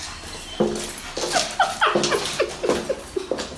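A dog yapping in a quick series of about a dozen short, high calls that sweep in pitch.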